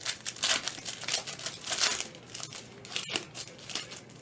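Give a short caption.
Foil trading card pack wrapper being torn open and crinkled.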